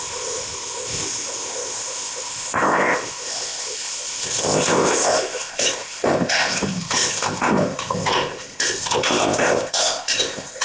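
Metal spoon stirring meat, curd and spices in an aluminium pressure cooker, scraping and clinking against the pot in quick repeated strokes from about four seconds in. A single knock comes a little before that, and a steady sizzle runs underneath.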